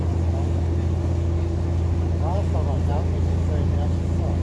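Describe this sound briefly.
Motorboat engine running steadily while the boat is under way: a constant, even low drone.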